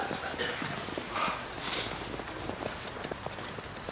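Footsteps on snow, a quick irregular run of soft steps from people walking briskly, with a short breathy hiss about halfway through.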